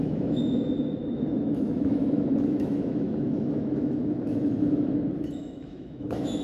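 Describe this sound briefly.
Badminton rally: a string of sharp racket hits on the shuttlecock at irregular intervals, with short high squeaks of shoes on the court floor, over a steady low hum in a large echoing hall.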